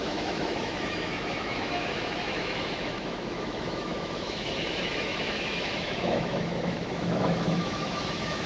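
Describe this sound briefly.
Uzay 420 metal-cutting band saw running, its blade cutting through a thick-walled steel pipe: a steady machine noise with a hiss from the cut.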